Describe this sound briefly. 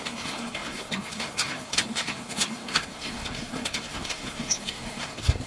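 Irregular clinks and clanks of rusty steel parts being handled: bars of a cassava slicer's frame and its perforated disc knocking and scraping against each other.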